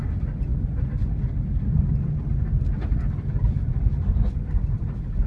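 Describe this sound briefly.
Cabin sound of a moving passenger bus: the engine's low steady drone with road noise.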